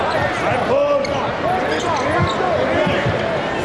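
Basketball court game sound: the ball bouncing on the hardwood floor and many short squeaks, with voices in the arena behind.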